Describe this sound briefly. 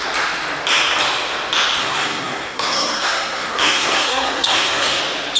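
A table tennis rally.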